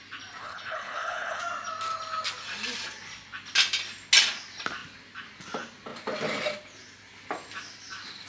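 A rooster crowing once, a long held call starting about half a second in, followed by several sharp wooden knocks and clatter, the loudest two around the middle.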